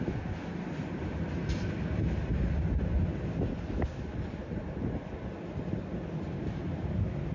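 Steady low rumble of airport apron background noise, with irregular low thuds and a faint steady high tone.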